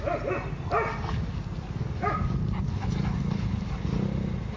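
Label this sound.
dog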